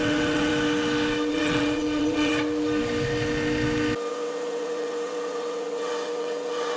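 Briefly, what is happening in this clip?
Talent CNC router spindle running with a steady whine as its compression bit cuts a melamine sheet, under the hiss and rush of dust extraction through the brush-skirted hood.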